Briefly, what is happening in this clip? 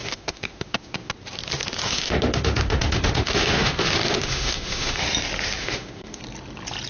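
A utensil clinking, tapping and scraping against a ceramic bowl and a steel saucepan as dry ingredients are mixed and a thick chocolate sauce is stirred.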